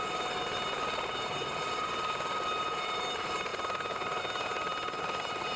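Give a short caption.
Aérospatiale Gazelle helicopter hovering: the steady high whine of its Turbomeca Astazou turbine and Fenestron shrouded tail rotor over the rush of the main rotor, with several steady high tones.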